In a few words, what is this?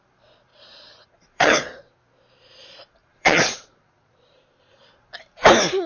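sneeze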